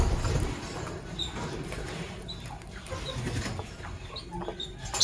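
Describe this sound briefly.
Lovebirds giving short, sharp chirps in scattered bursts.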